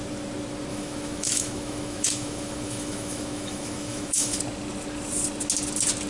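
A fork and hands handling dough on aluminium foil: scattered light clicks and crinkles, with one sharp tap a little past halfway and a quick cluster of clicks shortly after. A faint steady hum runs underneath.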